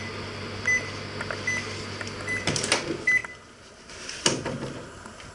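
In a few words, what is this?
microwave oven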